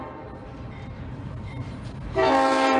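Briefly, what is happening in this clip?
GE B36-7 diesel locomotive's multi-tone air horn sounding for a grade crossing.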